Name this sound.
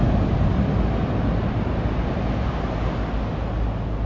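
ocean surf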